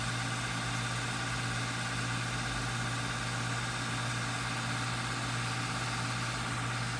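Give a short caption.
Fadal VMC4020 HT CNC vertical machining center milling a metal part.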